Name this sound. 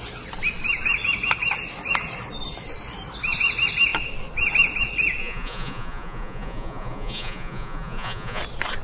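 birds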